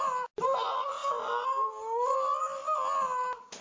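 A child's voice held in one long, high-pitched wail, rising and falling gently for about three and a half seconds, broken by a short dropout about half a second in.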